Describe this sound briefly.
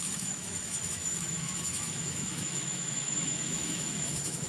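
Low rumble of a motor vehicle engine that swells and fades.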